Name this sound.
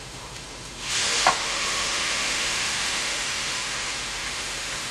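frying pan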